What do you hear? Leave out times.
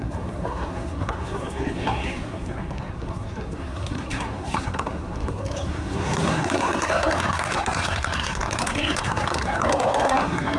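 Frontón a mano rally: irregular sharp smacks of a bare hand striking the hard ball and the ball hitting the concrete wall and floor.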